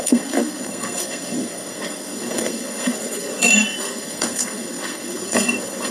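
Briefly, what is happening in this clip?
Several light clinks and taps of hard objects over low room noise.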